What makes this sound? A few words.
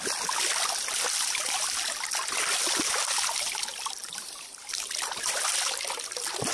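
water splashing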